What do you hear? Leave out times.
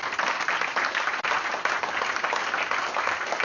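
Audience applause.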